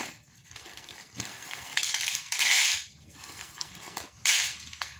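Dry cat food pellets poured from a bag into a tray, rattling in short bursts, with the bag crinkling; the longest pour comes about two to three seconds in, and a shorter one near the end.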